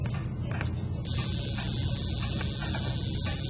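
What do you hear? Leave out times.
A homemade high-voltage transformer, driven by a 555 timer in PWM mode through a power MOSFET, gives a steady high-pitched buzz.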